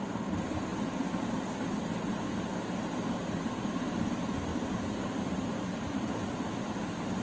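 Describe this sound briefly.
Steady low droning background noise that holds evenly throughout, with no distinct strokes, clicks or voices in it.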